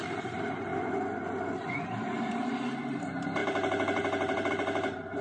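RC model tank's sound unit playing a steady engine rumble, with a single sharp bang just after the start. From a little past halfway a rapid machine-gun fire effect rattles, breaking off briefly near the end.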